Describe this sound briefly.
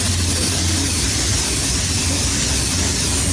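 Air spray gun hissing steadily as it sprays hyper chrome (spray-on chrome) paint onto a motorcycle body panel, with a low hum underneath that comes and goes.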